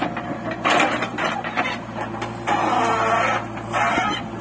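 JCB 3DX backhoe loader's diesel engine running with a steady low hum under the clatter and scrape of its backhoe bucket digging into dry soil. Louder noisy bursts come about a second in and again around three seconds in, with a sharp knock near the end.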